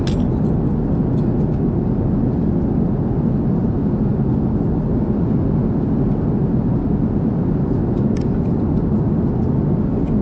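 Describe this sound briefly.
Steady cabin noise of an airliner in flight: a constant low rush at an even level.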